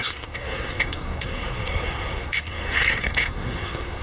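A hen's egg being broken open over a plastic mixing bowl: a few sharp clicks and crackles as the shell is pulled apart and handled, the loudest near the start and about halfway through.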